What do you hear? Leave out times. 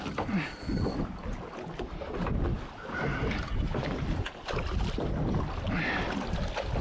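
Wind buffeting the microphone and water slopping against a small boat's hull, with scattered knocks and rattles as the landing net and gear are handled during the fight with a hooked kingfish.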